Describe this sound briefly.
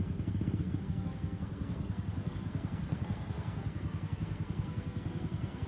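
City street traffic: cars passing on a multi-lane avenue, a steady low rumble of engines and tyres.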